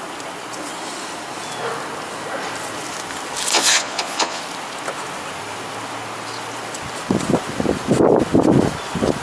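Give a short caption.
A thin sheet-metal tool knocking and clattering against the hood at the base of the Corvette's windshield as it is worked to free a stuck hood latch.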